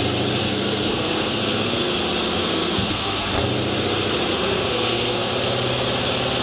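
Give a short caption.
Wright R-975 Whirlwind nine-cylinder air-cooled radial aircraft engine running on a test stand, loud and steady, its revs rising and settling again several times.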